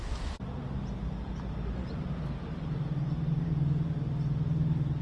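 A vehicle engine running with a low, steady hum that swells about two and a half seconds in and eases off near the end.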